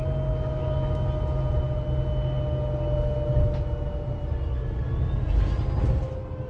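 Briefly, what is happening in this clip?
VDL DB250LF double-decker bus's engine and driveline running under way, heard from inside the passenger saloon: a steady low rumble with a tuneful whine whose pitch slowly drifts.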